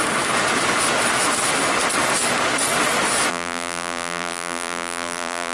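Chinese ink brush brushing and dabbing across paper in short texture strokes: a soft, irregular scratching over a steady hiss.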